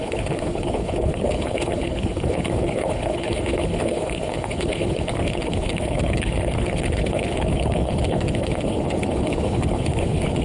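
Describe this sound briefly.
Mountain bike rolling over a gravel and grass double-track.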